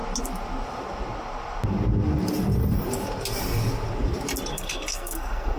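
A scattering of light clicks and taps from pressing the Chery Tiggo 5X's dashboard buttons to switch on the infotainment screen, with a few dull low bumps in the middle.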